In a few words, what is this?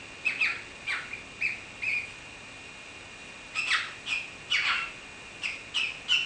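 cockatiel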